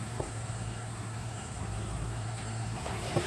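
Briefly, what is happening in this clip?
Motor-driven water pump humming steadily while water trickles and pours.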